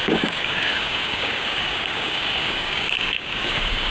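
Steady hiss of falling rain, with a brief faint sound about half a second in and a few soft clicks near the end.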